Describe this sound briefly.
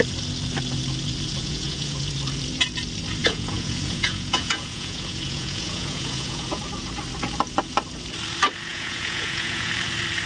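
Metal spatula scraping and clinking in a wok.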